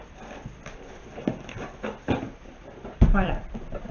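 A large flat cardboard box being handled and moved away, with a few light knocks and scrapes and one heavy thump a little after three seconds in.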